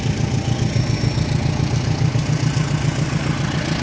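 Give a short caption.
Railway sounds around a standing commuter electric train.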